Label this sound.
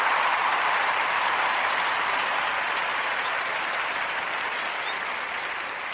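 applause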